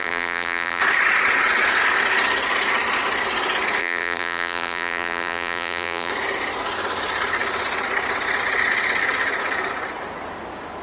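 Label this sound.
diesel locomotive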